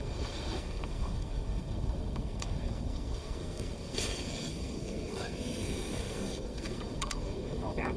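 Wind buffeting the microphone over choppy water, a steady low rumble, with waves slapping the boat hull and a few faint clicks and brief hissing along the way.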